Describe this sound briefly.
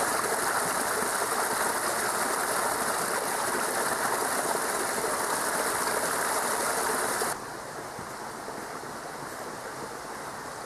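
Small waterfall splashing into a rocky pool, a loud, steady rush of water.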